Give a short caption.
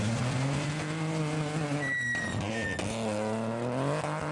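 Rally car engine revving hard, its pitch climbing and falling again and again as the car accelerates, shifts gear and lifts off.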